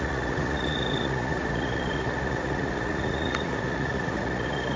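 Night insects calling: one continuous high trill, with a shorter higher chirp repeating about every second. Underneath runs a steady low hiss.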